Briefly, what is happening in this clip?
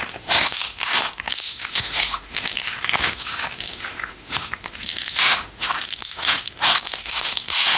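Hands squeezing and kneading a white fluffy slime, making dense crunchy crackling and popping.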